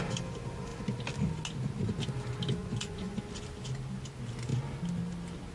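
Scattered light clicks and taps, a second or so apart, of a stiff single-core electrical wire and a transformer being handled on a wooden table as the wire is wound a turn through the transformer's core.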